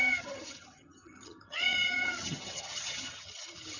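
A cat meowing twice: a long call ending about half a second in, then a second call of about a second, about two seconds in.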